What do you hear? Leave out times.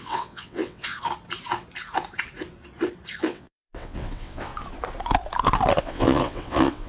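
Ice cubes coated in matcha powder being bitten and chewed close to the microphone: a dense, fast run of sharp crunches.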